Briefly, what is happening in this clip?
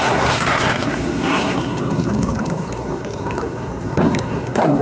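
A hooked bass splashing at the water's surface as it is drawn to the boat and netted.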